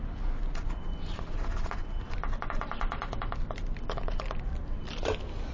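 A plastic scoop and potting mix being tipped into a clay planter around succulents, with scattered scrapes and knocks; the loudest knock comes near the end. In the middle there is a rapid run of clicks, about ten a second, and birds chirp faintly in the background.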